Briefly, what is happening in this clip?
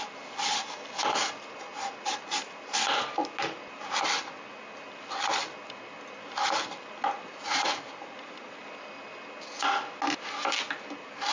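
Chef's knife slicing cucumber and carrot into sticks on a plastic cutting board.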